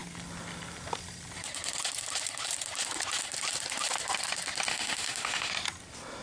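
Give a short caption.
Airsoft electric rifle firing one long full-auto burst.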